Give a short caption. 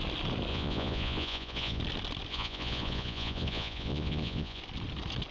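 Mountain bike riding over a dirt and gravel track: tyres crunching, with frequent sharp clicks and rattles over bumps.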